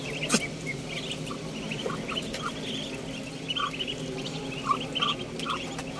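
A brood of Muscovy ducklings peeping continuously in quick high chirps as they feed, with some lower short calls among them and a single sharp click about half a second in.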